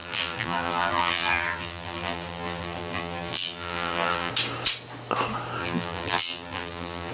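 Scattered light clicks and taps of a small metal part being handled and worked by hand, over a steady low hum.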